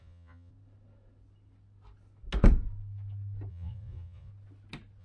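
A cupboard door shut with one loud thunk about two seconds in, followed by a low hum for about two seconds and a light click near the end.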